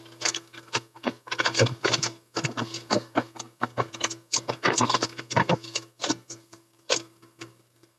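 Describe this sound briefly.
Scattered small clicks, taps and knocks of a screwdriver and metal and plastic parts as the front panel of an NAD 3240PE amplifier is unscrewed and lifted off, over a faint steady hum.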